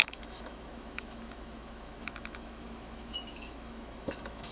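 A few light clicks and taps from close handling, with a cluster of quick ticks about two and a half seconds in, over a steady low hum.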